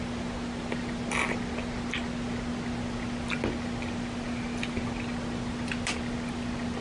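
Cooked crab leg shells cracked and pulled apart by hand, with a few sharp cracks spaced out over several seconds and faint eating sounds, over a steady low hum.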